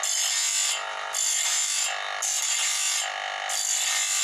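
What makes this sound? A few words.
bench grinder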